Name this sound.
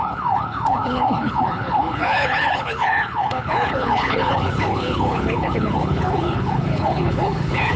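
ambulance siren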